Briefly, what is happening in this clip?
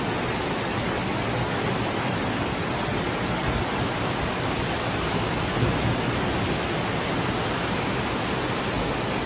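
Heavy downpour and floodwater rushing along a street: a loud, dense, steady hiss.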